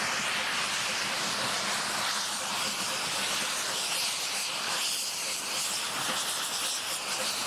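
Steam tank locomotives, Terriers no.55 and 672 with BR Standard 4 tank no.80151, working hard at the head of a passenger train: a steady, loud rush of exhaust and steam hiss.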